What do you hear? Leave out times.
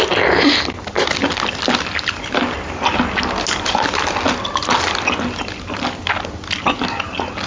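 A person biting into a cooked octopus tentacle and chewing it close to the microphone.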